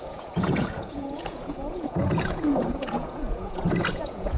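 Rowboat being rowed on calm water: the oars dip and pull through the water in a steady rhythm, about one stroke every second and a half.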